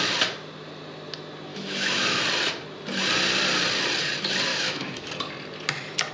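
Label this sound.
sewing machine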